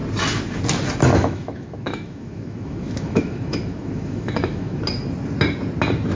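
Irregular metallic clinks and light knocks from a hand tool working at the fittings of a foil-wrapped metal cylinder, a part from a Melag 31B autoclave, with one loud knock about one and a half seconds in.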